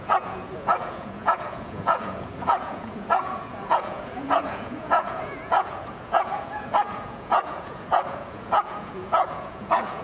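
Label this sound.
dog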